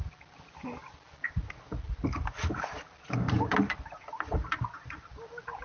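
Handling noise in a small boat: scattered knocks and rubbing of fishing tackle and a small fish being brought aboard, with one louder knock about three and a half seconds in.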